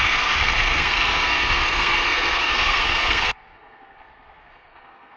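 Motorcycle engine running and loud wind and road rush on the microphone while riding at highway speed. It cuts off abruptly about three seconds in, leaving a much quieter steady background.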